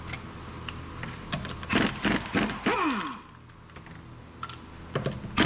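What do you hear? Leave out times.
Air impact wrench taking the lug nuts off a car wheel.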